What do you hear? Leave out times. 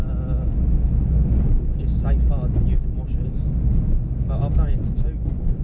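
Steady low rumble of engine and road noise inside the cabin of a moving car, with voices talking intermittently over it.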